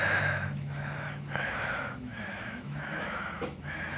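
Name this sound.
dog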